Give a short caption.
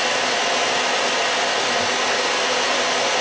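A few metal clicks.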